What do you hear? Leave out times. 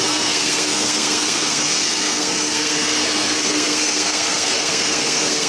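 Steady running noise of steel drum production line machinery.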